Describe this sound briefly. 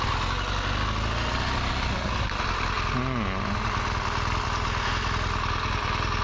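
BMW R1200 GS Adventure's boxer-twin engine running at low revs on a dirt track, under a steady low rumble.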